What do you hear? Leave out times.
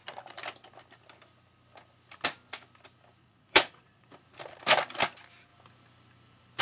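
Nerf Vulcan blaster being worked: a run of scattered plastic clicks and clacks.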